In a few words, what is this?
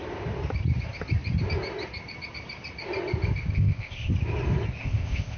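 birds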